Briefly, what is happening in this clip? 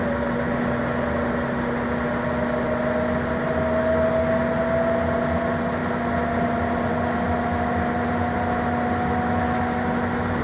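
Cabin of a MAN Lion's City hybrid bus under way: a steady hum and road noise.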